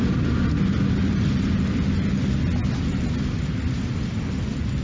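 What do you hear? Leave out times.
Outdoor ambience in an open grass field.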